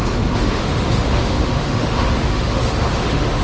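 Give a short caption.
Long subway station escalator running: a steady low rumble with a faint hum, a low tone that comes and goes, and a few short high squeaks.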